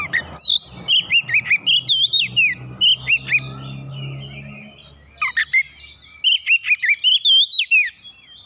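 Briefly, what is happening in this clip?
Oriental magpie-robin (kacer) singing.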